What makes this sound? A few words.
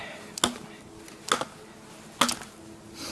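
twigs snapping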